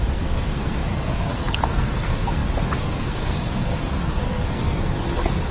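Kayak moving on calm river water: a faint, steady low rumble with a few small, scattered drips and ticks of water.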